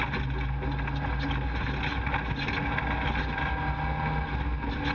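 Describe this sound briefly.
Off-road race vehicle's engine running hard on a dirt course over a steady rush of wind and road noise.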